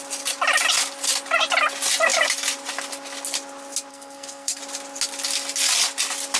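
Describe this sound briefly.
Cardboard packaging being torn and pulled off a large metal wheel rim: a run of crackling and rustling.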